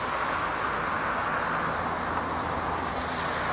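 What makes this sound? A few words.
songbird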